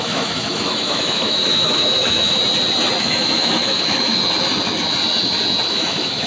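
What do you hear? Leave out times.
Solar-powered electric centrifugal tubewell pump running steadily, with water gushing from its discharge pipe into a field channel and a steady high whine running through the rush.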